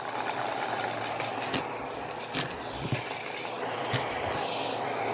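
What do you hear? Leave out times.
Vacuum cleaner running steadily with a brush attachment scrubbed over carpet.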